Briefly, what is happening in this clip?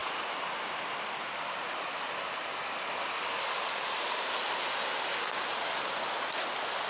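Steady rushing of a waterfall and the river rapids below it.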